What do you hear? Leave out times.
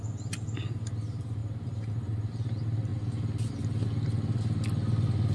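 A motor vehicle's engine running steadily at an even pitch, slowly growing louder, with a few faint clicks over it.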